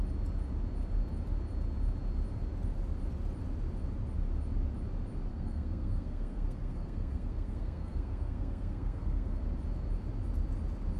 Tunnel University of Kansas, Lawrence, Kansas, USA - KU Tunnel
Recording within pedestrian tunnel at University of Kansas. Sounds of machinery just outside entrance and leaves being swept by wind.